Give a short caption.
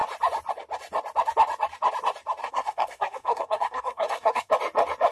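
Rapid rasping strokes of a hand tool working the painted wooden edge of a guitar body, scraping off paint and flattening the edge at an angle.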